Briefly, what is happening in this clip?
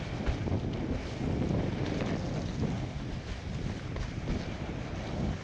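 Wind buffeting the microphone of an action camera worn by a kitesurfer, over the rushing and slapping of water as the kiteboard planes across choppy sea and throws spray. The noise is loud and uneven throughout, with frequent short splashes.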